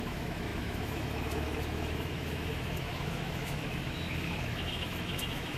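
Low steady hum of a motor vehicle's engine, slowly fading, over faint street ambience.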